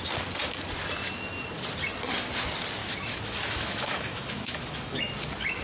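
Split bamboo strips rustling and clicking as they are handled and woven between the upright twigs of a traditional woven beehive, with a few sharp clicks near the start and one about four and a half seconds in.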